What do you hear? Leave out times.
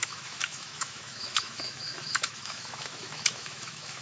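Close-up chewing of lettuce wraps with grilled pork ear.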